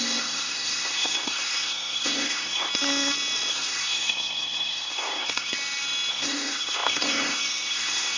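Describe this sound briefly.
Milling machine spindle running as an end mill faces off the tops of two cast model steam engine cylinders in a vise. The motor whine is steady and high.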